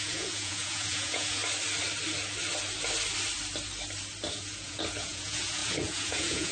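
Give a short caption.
Rice vermicelli sizzling in a hot steel wok while a metal spatula scrapes and clacks against the wok at irregular intervals as the noodles are stir-fried.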